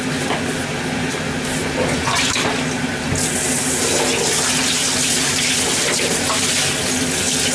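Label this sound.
water tap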